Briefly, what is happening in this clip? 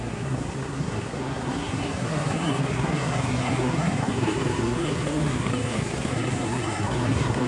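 Road traffic passing through an intersection.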